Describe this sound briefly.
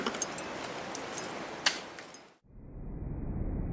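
Steel crampon front points kicking and scraping into the ice of a frozen icefall as a climber steps up: irregular sharp clicks and crunches, with metal gear clinking.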